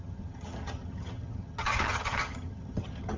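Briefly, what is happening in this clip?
Screws and small metal lock parts clinking and clattering as they are handled and dropped into containers: irregular sharp clinks, some ringing briefly, over a steady low hum.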